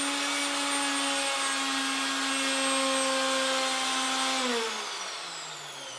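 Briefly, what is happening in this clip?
Einhell TC-RO 1155 E 1100-watt router running with a steady high whine at a reduced speed setting while routing the edge of a wooden board.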